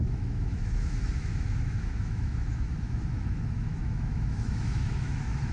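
Wind buffeting a camera microphone held out the window of a moving van at highway speed, a loud steady rumble with road and traffic noise.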